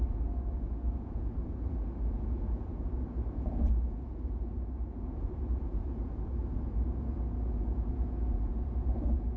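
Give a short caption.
Steady low road rumble of a car driving at speed, with a faint steady hum over it and a handful of short, sharper thumps from the road surface.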